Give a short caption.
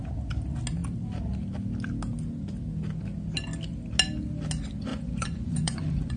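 Metal spoon and fork clinking and scraping against a bowl of meatball noodle soup, with chewing.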